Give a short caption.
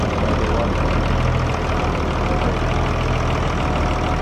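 Fiat 1000 DT Super tractor's six-cylinder diesel engine running steadily close up, with a fast, even diesel clatter.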